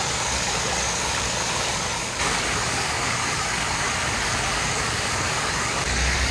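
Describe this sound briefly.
Small landscaped rock waterfalls splashing into a pond: a steady rushing of falling water.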